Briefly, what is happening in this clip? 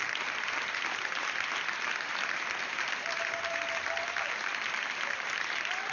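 Audience applauding steadily, with a few short calls from the crowd rising above the clapping.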